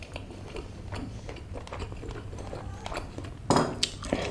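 Mouth chewing a bite of soft snapper-head meat dipped in gulai curry sauce: a run of small wet clicks and smacks, with a couple of louder smacks near the end.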